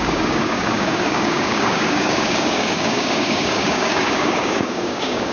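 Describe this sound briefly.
Shallow hillside stream running over rocks and stones: a steady rush of water.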